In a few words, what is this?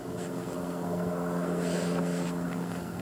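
engine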